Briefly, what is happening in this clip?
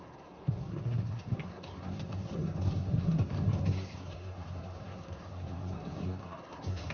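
Kitchen tap running into the sink while a mate gourd is rinsed out.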